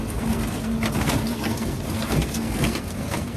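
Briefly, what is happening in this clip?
A vehicle's engine running steadily while driving, heard from inside the cab, with frequent short knocks and rattles through it.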